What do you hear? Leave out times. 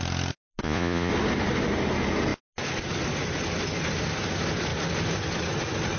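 An old tractor's diesel engine running in two short pieces, each cut off abruptly.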